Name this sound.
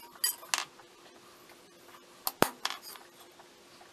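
metal tools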